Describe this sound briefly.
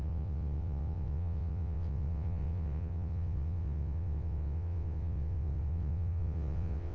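Cessna 172's piston engine and propeller running at low taxi power, heard from the rear seat as a steady low drone.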